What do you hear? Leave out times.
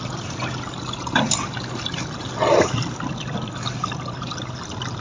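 Date palm sap trickling steadily from an aluminium pot through a plastic funnel into a plastic bottle.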